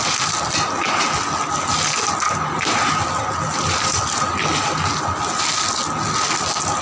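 Hand squeezing and kneading grated bottle gourd with gram flour in a plastic bowl: wet squishing with irregular small clicks and crackles.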